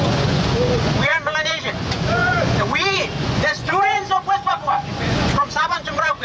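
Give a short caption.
A man's voice amplified through a handheld megaphone, in several short phrases separated by pauses, over a steady low background rumble.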